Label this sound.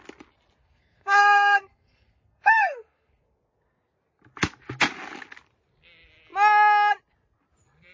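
sheep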